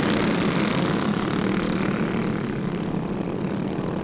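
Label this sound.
minibike engine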